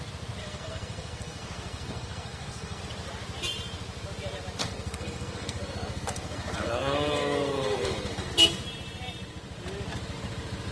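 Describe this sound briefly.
A vehicle engine idling close by, a steady low rumble with a fast even pulse.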